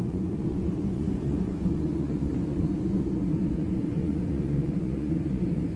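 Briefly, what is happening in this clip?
A truck's diesel engine idling steadily, a continuous low rumble.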